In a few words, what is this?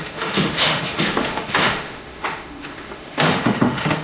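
footsteps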